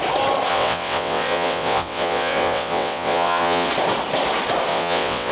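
Nerf foam-dart blasters firing in quick, overlapping volleys, a dense clatter of pops and clicks, with players shouting over it.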